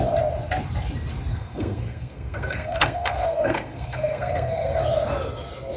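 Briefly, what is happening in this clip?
Spotted dove cooing: several short, low coo phrases.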